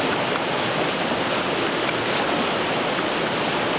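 Steady rushing water: an even hiss with faint ticks, unbroken throughout.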